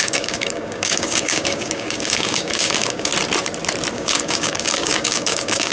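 Plastic anti-static bag around a new hard drive crinkling and crackling irregularly as it is handled and cut open with scissors.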